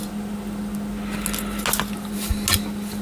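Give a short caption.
Small clicks and taps of hands working a perfboard, wire and side cutters on a workbench.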